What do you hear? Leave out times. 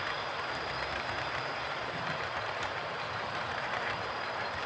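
OO gauge model coaches rolling along the track, a steady rumble and rattle of small metal wheels on the rails.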